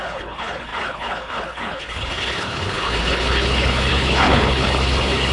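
Toyota Tacoma pickup's engine cold-started in deep cold. The starter cranks for about two seconds, the engine catches, and it settles into a steady idle.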